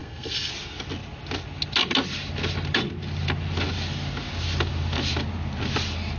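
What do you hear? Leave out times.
Plastic trim clips of a car's door-pillar panel clicking and snapping as the panel is pressed into place around the seat belt, with the belt webbing sliding as it is pulled and checked. A low hum comes and goes beneath the clicks.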